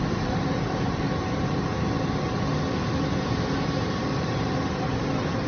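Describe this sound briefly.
DMG Mori NLX2000SY/500 CNC lathe running with its spindle turning a part in the chuck.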